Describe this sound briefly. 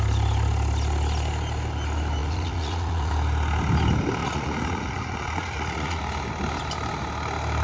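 Swaraj 744 FE tractor's three-cylinder diesel engine running steadily with a deep drone.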